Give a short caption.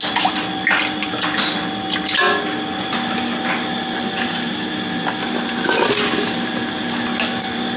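Clinks, taps and knocks of a metal ladle and utensils against a stainless steel cooking pot, scattered irregularly, with a few louder clattering bursts as ingredients go in.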